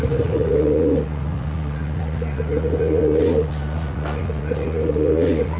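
Domestic ringneck doves cooing: three coos, each about a second long and a little over a second apart. A steady low hum runs underneath.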